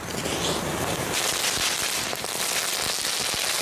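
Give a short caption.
A pile of Category 1 ground fireworks and fountains going off on pavement.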